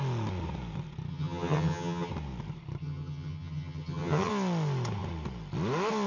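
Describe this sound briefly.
Yamaha XSR900's inline three-cylinder engine through an aftermarket Zard exhaust.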